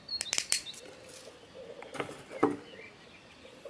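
Small side cutters snipping and handling thin coated craft wire: a few sharp clicks in the first second and two louder snips about two seconds in. Small birds chirp briefly in the background near the start.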